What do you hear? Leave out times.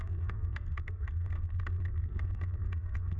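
Steady low wind rumble on the microphone while riding fast over a rough dirt trail, with frequent clicks and rattles from the ride over the ground.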